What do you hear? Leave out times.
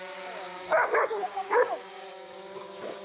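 German Shepherd barking in quick bunches of two or three at a hovering quadcopter drone, over the drone's steady propeller whine, whose pitch shifts as it manoeuvres.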